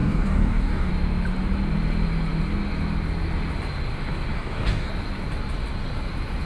Walking through the small streets, Old ranch house in a residential area
Please turn up the volume a little. Binaural recordings, Sony PCM D100+ Soundman OKM II
Taipei City, Taiwan, April 2014